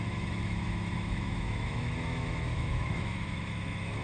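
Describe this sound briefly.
Jet ski engine running at speed, with rushing water and wind over the GoPro housing. The engine note glides up and down a few times as the throttle changes.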